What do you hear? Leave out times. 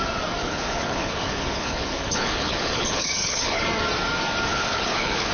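Birds chirping over a steady background hiss, like a nature ambience recording.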